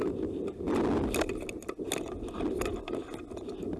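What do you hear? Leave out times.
Wind rushing and buffeting over a model rocket's onboard camera microphone as the rocket swings down under its parachute, with scattered clicks and rattles from the airframe.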